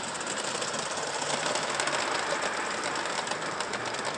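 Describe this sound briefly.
Gauge 1 model train running past on garden track: the rolling rumble of its metal wheels on the rails grows louder as it comes close.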